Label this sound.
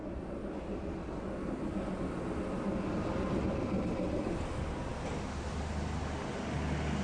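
train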